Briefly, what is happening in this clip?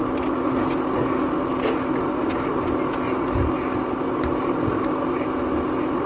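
Steady hum of a running motor or fan, with a few faint clicks and scrapes of a small knife peeling and slitting an eggplant.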